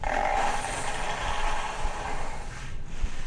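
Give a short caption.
Wind rumbling on the microphone of a moving bicycle's camera.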